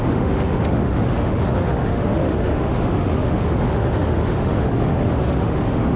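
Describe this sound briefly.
Open-cockpit biplane in steady level flight: its engine and propeller running evenly under heavy wind rush buffeting a tail-mounted camera, with no change in pitch or power.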